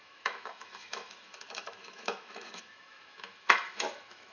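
Screwdriver and small metal parts clicking and clinking against the metal housing of a Fairchild F800 flight recorder as it is being unscrewed and taken apart, in scattered single knocks with the sharpest clink near the end.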